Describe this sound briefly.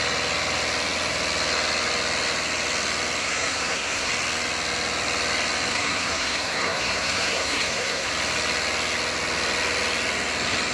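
Diesel engines of two tractors, a New Holland Dabung 85 with an 85 hp four-cylinder and a Ford 4610 with a 60 hp three-cylinder, running steadily under load as they pull a fully loaded sugarcane trailer out of a field.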